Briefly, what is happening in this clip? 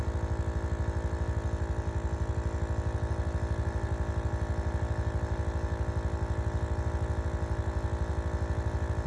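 EPAuto 12 V portable air compressor running steadily while inflating a UTV tire.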